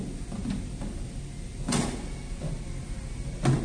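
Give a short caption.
Plastic Step2 toy play kitchen being handled: its oven door and drawers opened and shut, giving a string of irregular knocks and clatters, about eight in all.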